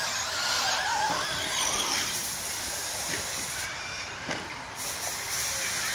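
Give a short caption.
Radio-controlled truggies racing on a dirt track: several motors whining, rising and falling in pitch as the cars accelerate and brake, over a steady hiss of tyres on dirt, with a few sharp knocks from landings or impacts.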